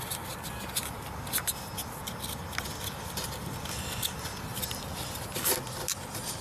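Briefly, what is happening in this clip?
Small scattered clicks and rustles of fingers working a plastic wiring harness and connector into an RC glider's wing root, over a steady low rumble of wind and outdoor ambience.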